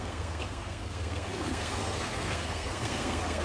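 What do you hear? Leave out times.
Small waves of a calm sea washing against shoreline rocks, over a steady low rumble.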